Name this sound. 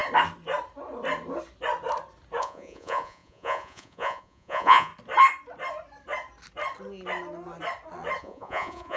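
dog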